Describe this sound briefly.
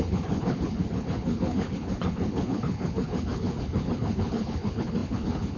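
Heritage railway coach running along the line, heard at an open carriage window: a steady, loud rumble of wheels on the rails.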